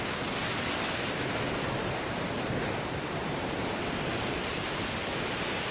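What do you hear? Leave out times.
Sea surf washing onto a sandy beach with wind, a steady rushing noise that swells and eases slowly.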